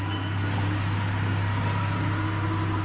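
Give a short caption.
A steady engine drone runs throughout, with car engines revving over it, their pitch climbing and levelling off again and again.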